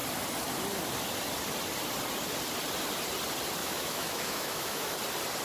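Steady rushing of river water pouring over and between boulders in small rapids.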